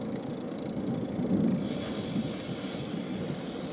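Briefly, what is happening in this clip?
Steady city street traffic noise heard from a moving bicycle.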